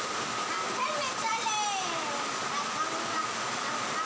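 Children's high voices calling out in short, wavering bursts over a steady, loud rushing noise with a thin constant high tone running through it.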